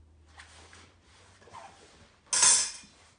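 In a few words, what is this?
metal clatter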